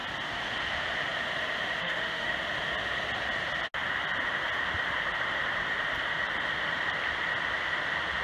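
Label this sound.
waterfall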